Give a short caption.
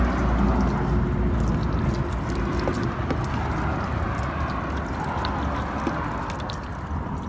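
Wet scrubbing and rubbing on a moped's painted plastic body panels with a mesh-headed cleaner bottle.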